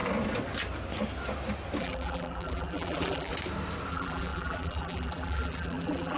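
Domestic pigeons cooing, a low continuous murmur, with a few sharp knocks and rustles, the loudest right at the start and another cluster about two and a half seconds in.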